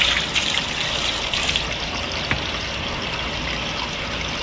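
Water running from a garden hose and splashing onto a dog's coat and the wet concrete, a steady trickling pour; the brightest hiss of the spray drops away about two seconds in.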